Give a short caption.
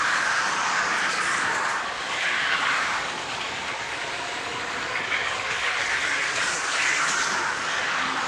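Go-kart driven at racing speed.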